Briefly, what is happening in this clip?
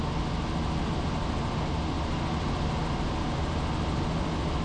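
Helicopter in flight: a steady, loud blend of rotor and engine noise with a constant low hum.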